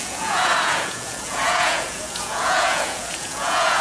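A group of people chanting together in a steady rhythm, one loud shout about every second.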